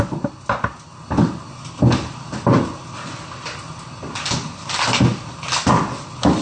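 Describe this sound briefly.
Ingredient bottles and kitchenware being set down on a kitchen counter: a run of clinks and knocks.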